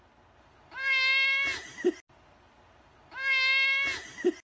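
Cat meowing twice, the same long meow repeated about two and a half seconds apart, each followed by a short, lower sound.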